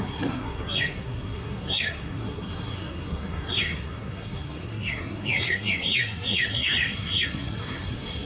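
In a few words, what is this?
animal chirps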